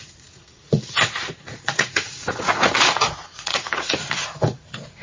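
Paper rustling and crinkling as the printed cover sheet is peeled off a diamond painting canvas and folded back, in short irregular bursts. The loudest crinkle comes about three seconds in.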